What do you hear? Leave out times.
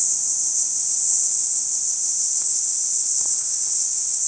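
Steady, high-pitched chorus of insects trilling without a break.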